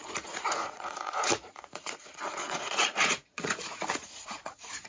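A cardboard box being opened by hand: a run of short scrapes and rustles as the flaps and inner packaging are pulled open, the loudest about one and a half seconds in and around three seconds in.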